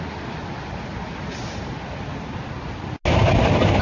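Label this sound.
train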